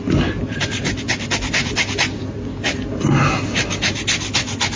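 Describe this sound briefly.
Lemon being zested on a fine metal hand grater.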